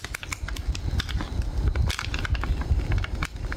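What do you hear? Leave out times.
Plastic snack-pack bag crinkling and tearing as a KitKat value pack is opened and the wrapped bars are pulled out: a dense run of crackles over a low rumble of handling.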